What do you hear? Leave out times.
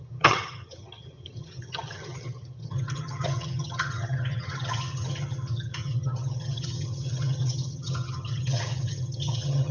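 Dishes being washed at a kitchen sink: clinks and knocks of dishes and cutlery.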